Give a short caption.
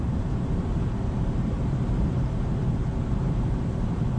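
Semi-truck's diesel engine and road noise at steady highway cruise: a loud, even low rumble with a faint engine hum running through it.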